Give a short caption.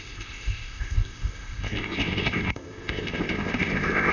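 Diver's scuba regulator breathing underwater.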